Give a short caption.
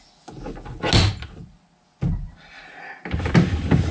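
Metal parts handled at a lathe.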